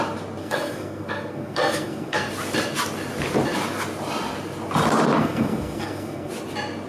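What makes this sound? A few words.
footwear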